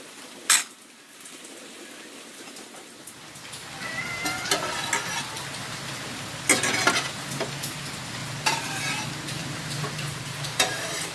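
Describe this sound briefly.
Bread toasting in a stone-coated nonstick grill pan with a faint steady sizzle, while a slotted metal spatula clicks and scrapes against the pan as the slices are turned and stacked.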